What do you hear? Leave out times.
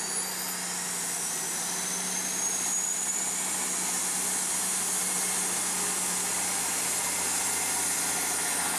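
Class 158 diesel multiple unit at the platform.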